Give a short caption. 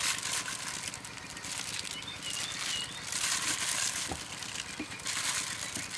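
Hands in plastic food-prep gloves pressing and turning marinated chicken pieces in a plate of flour: soft, irregular rustling and patting.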